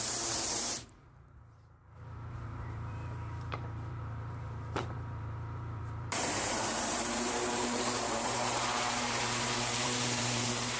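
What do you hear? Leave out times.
Pressure washer lance blasting water onto paving slabs in two spells.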